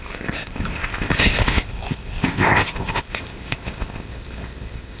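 River water splashing and lapping around a swimmer with the camera at the waterline, broken by several sharp splash clicks, the loudest about one and three and a half seconds in.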